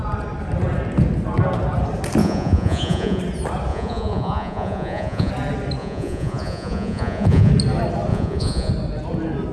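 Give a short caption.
Players' voices echoing in a large sports hall, with sneakers squeaking on the wooden court and a few sharp thuds of the volleyball.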